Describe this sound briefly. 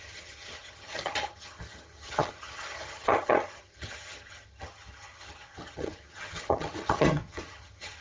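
Kitchen handling sounds: irregular clicks and knocks of utensils and containers being set down and moved, a dozen or so separate taps.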